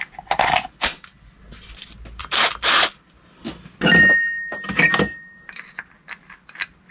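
Metal hole saws and a plastic kit case being handled: a series of knocks and scrapes, with two metallic clinks about four and five seconds in that ring briefly, then light ticks as a hole saw is fitted onto its arbor.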